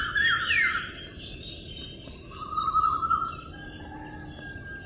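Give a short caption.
Small songbird calling in repeated short chirping phrases, some sweeping down in pitch, over a steady outdoor hiss.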